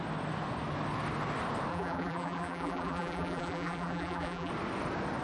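Steady road traffic on a city street: a continuous rush of passing cars with no single vehicle standing out.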